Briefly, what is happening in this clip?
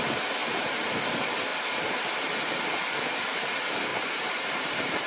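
Steady rushing engine and airflow noise of an aircraft in flight, heard from aboard the aircraft.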